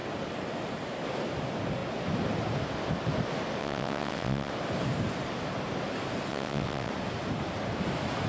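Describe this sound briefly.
Storm-surge surf: rough sea breaking against a sea wall and spilling over it, a continuous dense rush of water, with strong wind buffeting the microphone.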